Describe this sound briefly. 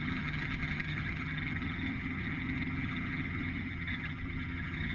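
BBV2+2 hovercraft's engine and fan running steadily under way.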